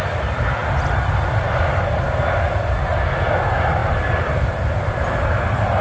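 Twin-engine business jet on its takeoff roll, its turbofan engines at takeoff power: a steady, loud engine noise with a heavy low rumble.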